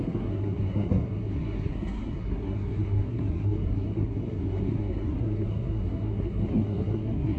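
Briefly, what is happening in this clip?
Passenger train running at speed, heard from on board: a steady rumble of wheels on rails.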